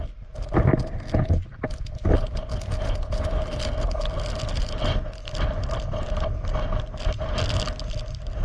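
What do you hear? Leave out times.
Wind buffeting the microphone of a moving camera, a steady low rumble with scraping and rustling from movement along a snowy trail.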